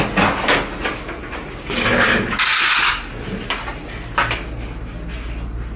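Handling noises: scattered small clicks and rustles, with one short, harsh noise burst about two seconds in.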